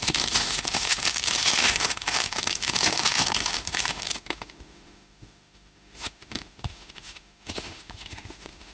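Foil trading-card booster pack being torn open and crinkled, a dense crackling that lasts about four and a half seconds, followed by quieter rustles and light ticks of the pack and cards being handled.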